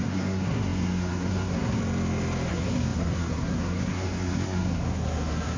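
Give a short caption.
ATV (quad bike) engine running under changing throttle, its pitch rising and falling again and again at a steady loudness.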